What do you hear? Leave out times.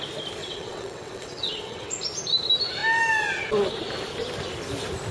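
Birds calling.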